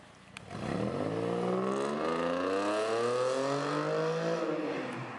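Mercedes-Benz SL 350's V6 through a custom stainless race exhaust, accelerating hard. The exhaust note comes in loud about half a second in, rises in pitch for about three seconds, then drops away as the throttle is eased near the end.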